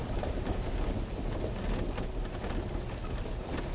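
Car cabin noise while driving slowly on a gravel road: a steady low rumble of engine and tyres, with scattered faint crackles from the loose surface.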